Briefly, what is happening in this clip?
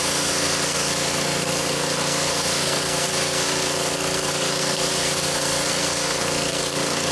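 Pressure washer running steadily.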